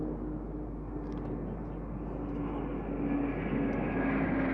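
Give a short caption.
A pair of jet fighters passing overhead.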